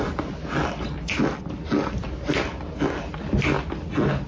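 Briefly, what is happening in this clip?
A mouthful of cornstarch chewed close to the microphone: steady soft chewing with sharp crunches scattered through.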